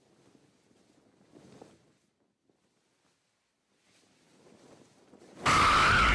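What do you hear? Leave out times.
A few faint, short hushed sounds.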